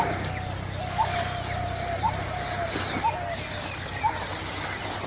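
Birds calling: a short rising note repeated about once a second, with higher trilled calls between them, over a faint steady low hum.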